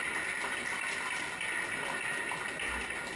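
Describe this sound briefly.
Crowd of spectators chattering in a large echoing hall, many voices blending into a steady murmur with a patter of small clicks through it.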